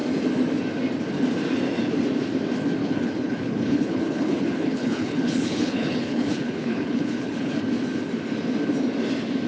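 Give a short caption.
BNSF intermodal freight train's cars rolling steadily past: a continuous rumble of steel wheels on rail with clickety-clack over the rail joints and a faint, steady high-pitched ring.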